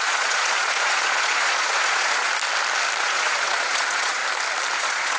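An auditorium audience applauding steadily, a dense clatter of many hands clapping that eases off slightly near the end.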